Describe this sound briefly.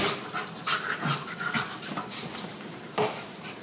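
Corgi puppy and ferret play-fighting on bedding: scuffling and rustling with the puppy panting.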